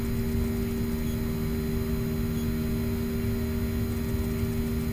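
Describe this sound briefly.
Steady airliner cabin drone during the climb after take-off: a low engine rumble under a steady two-note hum, unchanging throughout.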